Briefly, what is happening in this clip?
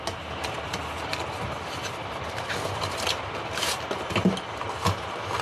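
Cardboard retail box of an Intel processor being opened by hand: scattered scrapes, crinkles and small taps as the sleeve and inner cardboard are pulled apart.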